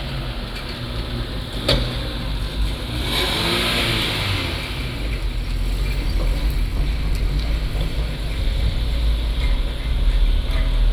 Beigan Township, Matsu Islands - Next to the airport
Next to the airport